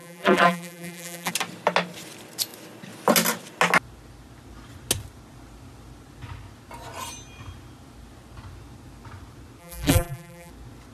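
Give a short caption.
Scattered metal clinks, taps and knocks as an old hand saw's blade and wooden handle are worked apart by hand.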